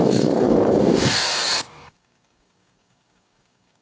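A rush of hissing noise over the headset intercom for just under two seconds. It drops to a faint hum and then cuts off suddenly to silence.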